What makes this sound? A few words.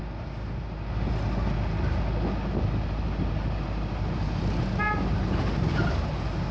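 vehicle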